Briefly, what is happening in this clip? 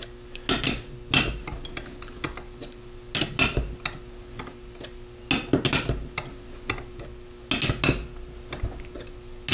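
A 3/4-inch combination wrench clinks against the hex of a screw expander as it is refitted and turned stroke by stroke, forcing the mini U-lock's shackle apart.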